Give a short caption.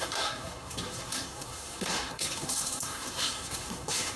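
A cardboard shipping box being opened by hand: its flaps folded back and the packaging handled, with a few separate knocks and scrapes.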